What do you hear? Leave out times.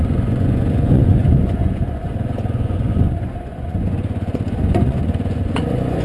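Yamaha Serow's air-cooled single-cylinder four-stroke engine running under way off-road.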